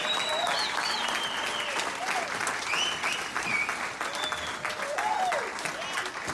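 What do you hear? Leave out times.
Audience applauding and cheering, with high whoops and shouts over the clapping.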